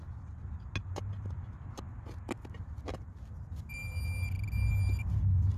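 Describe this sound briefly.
Several sharp clicks and knocks as a turf plug is dug out of a lawn.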